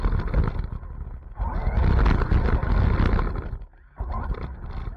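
Onboard sound of a high-speed RC car: heavy wind buffeting and tyre rumble on the asphalt, with the motor's whine rising and falling. About three and a half seconds in it drops off sharply, then fades as the car slows.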